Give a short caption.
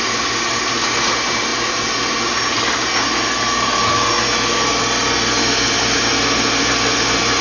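Electric stand mixer running steadily, beating oil and eggs together, with a constant whirr.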